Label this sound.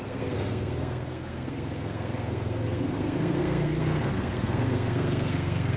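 motor scooter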